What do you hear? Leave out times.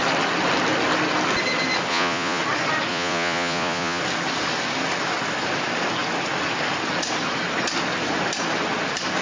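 Hot oil bubbling and sizzling steadily around whole chickens deep-frying in a commercial fryer.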